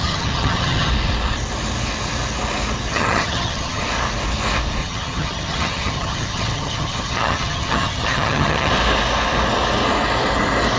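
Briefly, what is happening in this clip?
Brazing torch flame hissing steadily as it heats the copper refrigerant line joints at the condenser's service valves to unsweat them, with wind buffeting the microphone as a low rumble.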